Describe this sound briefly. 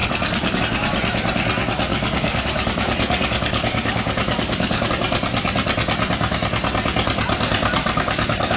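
Antique farm tractor engine running steadily, its evenly spaced firing pulses holding one pace throughout.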